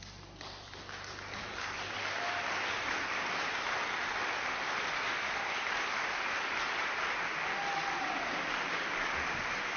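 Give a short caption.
Audience applauding after an orchestral piece ends.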